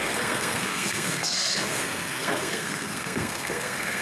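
Honey, oil and lemon-juice glaze sizzling and bubbling in a hot pan, with small scattered pops and a brief louder hiss about one and a half seconds in.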